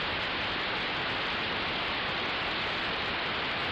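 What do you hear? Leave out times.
Loud, steady rushing noise overloading the lighter spy camera's tiny microphone while the camera is up in the air.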